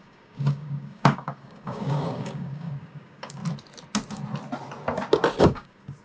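Handling noise as a kitchen faucet is fitted: braided supply hoses rustling and knocking as they are fed down through the countertop hole, with several sharp clicks and knocks, the loudest near the end as the faucet body is set down on the counter.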